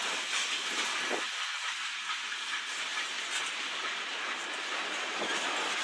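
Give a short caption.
Cars of a mixed manifest freight train rolling past: steel wheels rumble and clack over the rail joints in a steady rushing noise.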